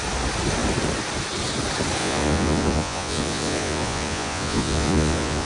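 Small wind-driven waves lapping and washing onto a sandy lake shore, with gusting wind buffeting the microphone in an uneven low rumble.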